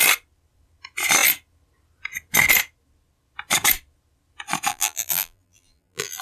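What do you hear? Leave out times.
Something being sharpened: a series of short scraping strokes.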